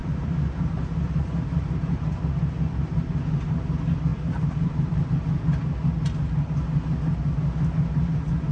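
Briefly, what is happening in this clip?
Steady low rumble of a passenger train running, heard from on board.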